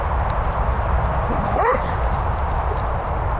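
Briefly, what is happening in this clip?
A dog barking.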